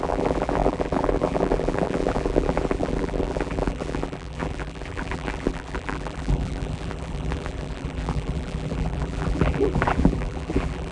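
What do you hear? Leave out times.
Horses galloping over rough, rocky ground.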